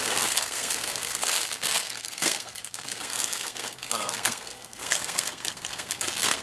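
Packaging of cross-stitch kit floss crinkling and rustling as it is handled, with steady crackle that dips briefly a few times.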